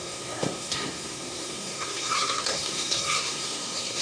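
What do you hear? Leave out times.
Metal ladle stirring and scraping spiced onion-tomato masala in a pressure cooker pot over the heat, with a light sizzle underneath. Several sharp clinks of the ladle against the pot.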